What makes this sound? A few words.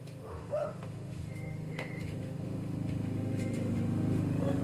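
cutlery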